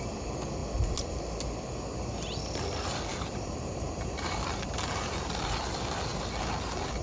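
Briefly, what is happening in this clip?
Paper coffee filter and plastic dripper being handled: light rustling and a few sharp clicks.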